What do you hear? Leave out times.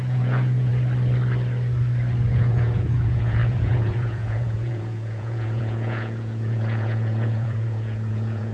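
Small propeller airplane flying overhead.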